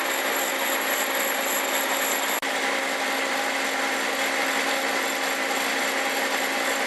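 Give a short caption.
A Cincinnati horizontal milling machine running steadily, its spline cutter turning on the arbor while it mills splines in 4340 steel axle shaft stock.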